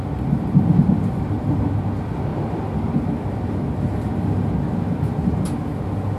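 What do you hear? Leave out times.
Inside a moving InterCity 125 (Class 43 HST) Mark 3 passenger coach: the steady low rumble of the train running on the rails. Several louder knocks and bumps break through.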